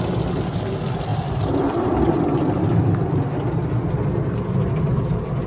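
Automatic car wash spray raining down on the car's roof and windows, heard from inside the car: a steady hiss of water over a low rumble.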